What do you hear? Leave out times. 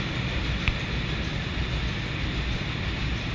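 Large stationary diesel generator set, a Thrige generator driven by a big flywheel diesel engine, running steadily.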